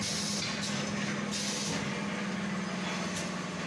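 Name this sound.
filling machine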